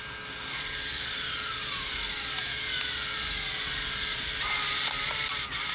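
Fujifilm Instax Mini Link smartphone printer's mechanism whirring as it prints and feeds the instant film sheet out of its top, with two sharp clicks near the end.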